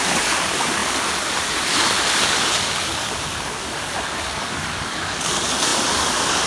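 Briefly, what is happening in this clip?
Small ocean waves washing over rocks and sand, with wind buffeting the microphone.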